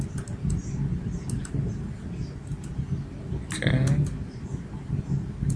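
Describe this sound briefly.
Scattered clicks of a computer mouse and keyboard keys during document editing, over a steady low hum.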